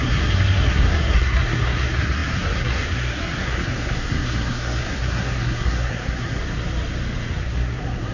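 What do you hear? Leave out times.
City street ambience: steady traffic noise from cars on the adjacent street, with people's voices in the background.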